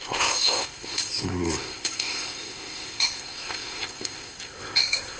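Cutlery clinking and scraping against a bowl while eating ramen noodles, with a few sharp clinks, the loudest about three and five seconds in.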